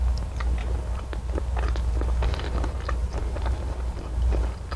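A person chewing a mouthful of food with the mouth closed: a string of small, irregular clicks over a low steady hum.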